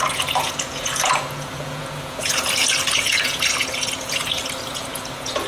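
Water poured from a plastic measuring cup into a pan of tomato sauce, splashing and dripping, heaviest about halfway through and then thinning to a few drips.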